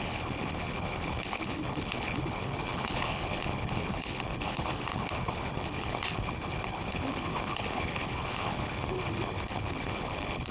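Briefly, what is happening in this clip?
Burning birch logs crackling.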